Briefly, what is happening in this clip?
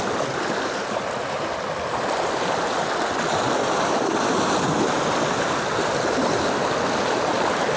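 Small waves washing against a rocky seashore.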